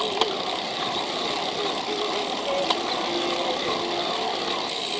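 Steady wind and road noise of a bicycle being ridden in a group along a city road, with traffic, picked up by a bike-mounted camera; a couple of short clicks, about half a second in and near the three-second mark.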